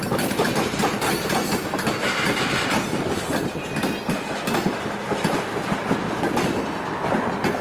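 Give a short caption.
Freight train of covered hopper cars rolling through a yard curve, steel wheels clicking and knocking over rail joints and a switch in an uneven clickety-clack.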